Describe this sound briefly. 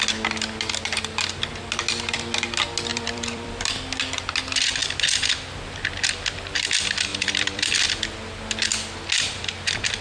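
Deer rattling: real deer antlers and a rattle bag rattled in turn, an irregular run of sharp clicks and clacks as tines knock and grind together, coming in bunches.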